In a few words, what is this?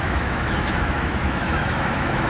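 tram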